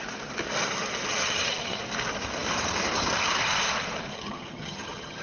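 Ski edges hissing and scraping on hard-packed snow through carving turns, swelling loudest about two and a half to three and a half seconds in, with one sharp click near the start.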